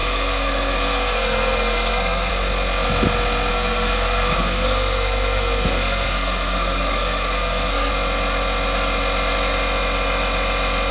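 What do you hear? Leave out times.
An engine running steadily at idle.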